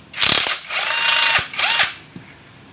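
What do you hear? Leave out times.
Hand ratchet wrench loosening the bolts of a scooter's CVT cover: about eight quick ratcheting strokes in a row.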